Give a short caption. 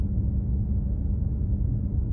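Steady low rumble of a container ship's engines and machinery under way, with a constant hum held underneath.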